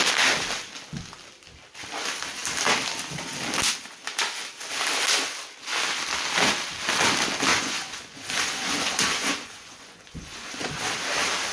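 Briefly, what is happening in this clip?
Bubble wrap being pulled apart and unwrapped by hand: irregular plastic crinkling and rustling, broken by short sharp snaps.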